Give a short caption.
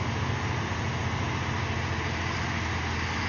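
Heavy truck engine running under load with a steady low drone and road noise.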